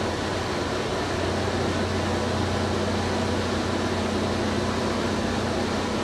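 CNC milling machine running steadily as a tapered end mill cuts a metal compressor impeller, a constant hum with an even whirring hiss.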